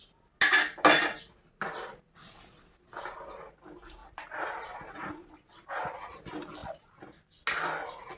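Metal spatula striking a steel kadai twice with sharp clinks, then scraping and stirring through a watery, simmering stew in the pan in a series of short strokes.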